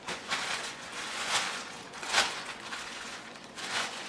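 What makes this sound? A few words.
plastic packaging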